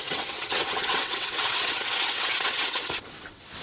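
Aluminium foil crinkling as it is handled and pressed over a metal pan; it stops suddenly about three seconds in.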